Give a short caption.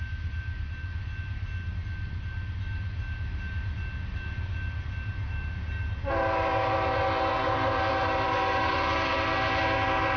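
Norfolk Southern diesel locomotive's multi-chime air horn sounding the grade-crossing signal of two long blasts, one short and a final long one, over the rumble of the approaching freight train, which grows louder as the lead locomotive comes near.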